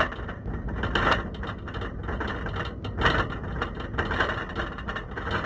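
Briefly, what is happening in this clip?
Camera rattling and knocking about loose in a bicycle basket as the bike rides over a rough, wet lane: constant clattering.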